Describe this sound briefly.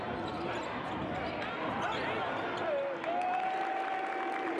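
A basketball being dribbled on a hardwood court, under the steady noise of an arena crowd, with voices calling out.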